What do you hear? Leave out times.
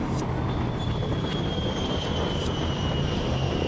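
Motorcycle running on the road: a steady low rumble under an even rushing noise.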